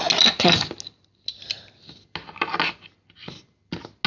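Small plastic toy pieces being handled and set down on a wooden table, with scraping and rustling of packaging: a busy cluster of clicks and scrapes in the first second, then a few more short taps.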